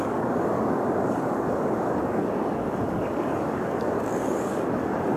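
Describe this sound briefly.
Steady rushing wind noise buffeting the microphone.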